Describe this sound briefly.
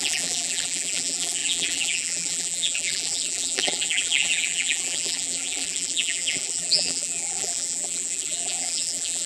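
Outdoor insect-and-bird ambience.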